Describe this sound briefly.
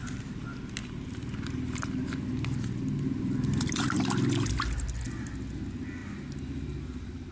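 Hands sloshing and splashing in a muddy water puddle while rinsing freshly dug turmeric rhizomes.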